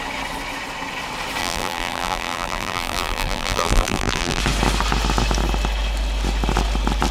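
Small homemade wood lathe running: its electric motor hums steadily while a cutting tool scrapes a spinning wooden blank, with a crackle of chips. About halfway through the cut gets louder, with a burst of rapid scraping clicks.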